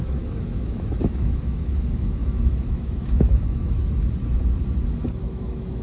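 Airbus A320neo heard from inside the cabin while taxiing: a steady low rumble of engines at taxi power and rolling wheels. Two short light thumps come in the first half, and a steady hum tone joins near the end.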